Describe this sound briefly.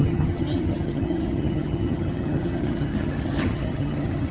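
Outdoor city background noise.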